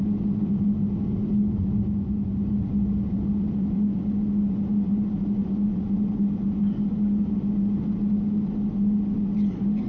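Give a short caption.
Cabin noise inside a Boeing 777 taxiing: the engines' steady drone at low power, with a constant low hum running through it.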